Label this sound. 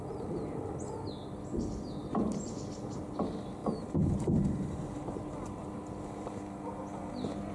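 combine harvester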